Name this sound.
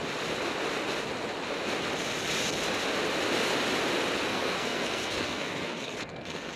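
wind noise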